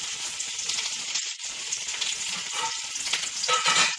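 Sliced onion sizzling and crackling in hot oil in an iron kadai, a steady frying hiss with a brief louder burst just before the end.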